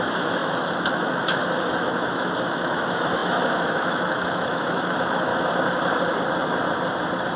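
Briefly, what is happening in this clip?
A motor engine idling steadily.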